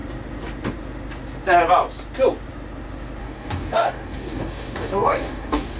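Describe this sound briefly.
Knocks, scrapes and a few short squeaks as a thin strip of insulation is pressed into place along the edge of a van's ribbed steel cargo floor.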